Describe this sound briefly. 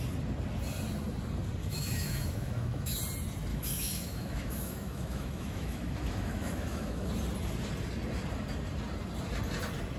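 Container-laden intermodal well cars of a freight train rolling past with a steady rumble of steel wheels on rail.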